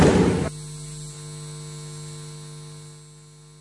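A short loud burst of noise that cuts off abruptly under a second in, followed by a steady low electrical mains hum on the broadcast audio, which gets quieter about three seconds in.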